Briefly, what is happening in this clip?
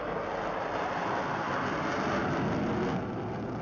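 Tupolev Tu-160 bomber's four NK-32 afterburning turbofan jet engines passing low overhead.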